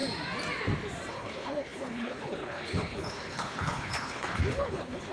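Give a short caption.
A basketball being dribbled on a hardwood gym floor, with repeated thumps and short high sneaker squeaks over the steady chatter of a crowd, echoing in the gym.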